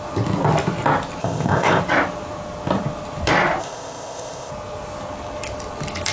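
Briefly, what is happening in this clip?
Plastic K'nex rods, connectors and gears clicking and rattling as they are handled and snapped together. The clicks are short and scattered.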